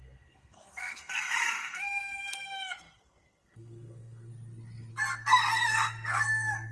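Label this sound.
rooster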